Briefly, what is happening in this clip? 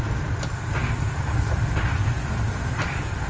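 Y1 diesel railcar, rebuilt with Volvo engines, running along the line as heard from its driver's cab.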